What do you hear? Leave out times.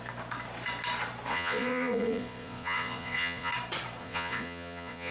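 Light clinks and knocks of dry biscuits against stainless steel bowls as they are picked out of one bowl and laid in a metal serving dish.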